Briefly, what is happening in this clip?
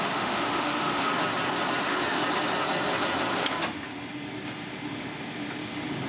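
Automated skid indexer running: a steady machine hum whose tone shifts a few times as its drives start and stop.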